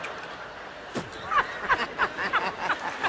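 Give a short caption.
Theatre audience laughing.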